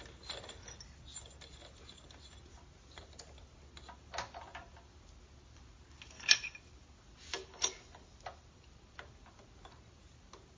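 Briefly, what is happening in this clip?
Small metal clicks and clinks of a twist drill being swapped in a drill press chuck and the chuck being tightened with its key.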